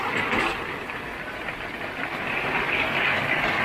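Heavy wind and rain of a severe thunderstorm, heard from inside a truck camper as a steady roar that swells and eases.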